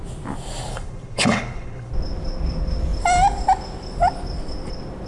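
Italian greyhound giving one sharp sneeze about a second in, then three short, high whines a couple of seconds later, the last rising in pitch.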